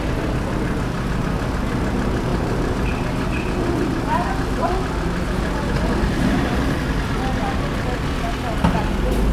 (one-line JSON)
{"title": "Śródmieście, Gdańsk, Polska - You're an artist", "date": "2014-09-20 13:01:00", "description": "Recorded near the Main Town marketplace, the place is the new night life/pub spaces in the city. Recorded with Zoom H2n, by Mikołaj Tersa", "latitude": "54.35", "longitude": "18.65", "altitude": "9", "timezone": "Europe/Warsaw"}